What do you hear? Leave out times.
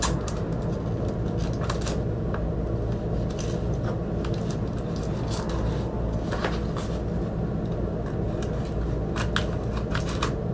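Plastic shrink wrap on a vinyl LP sleeve being cut with scissors and peeled off: scattered snips, scrapes and clicks of handling.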